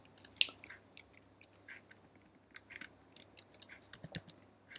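Computer keyboard typing: faint, irregular keystroke clicks as text is deleted and retyped.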